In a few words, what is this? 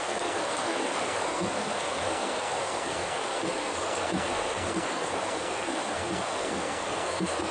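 hiss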